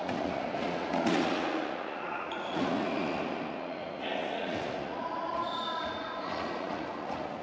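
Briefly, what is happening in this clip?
Racquetball rally: a string of sharp, irregularly spaced hits as racquets strike the ball and the ball bangs off the court walls.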